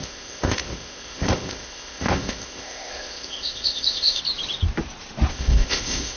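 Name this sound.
knocking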